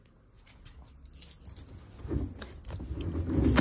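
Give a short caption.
Laundry being pulled out of a front-loading washing machine into a plastic basket: cloth rustling, with scattered knocks and clinks against the drum and basket.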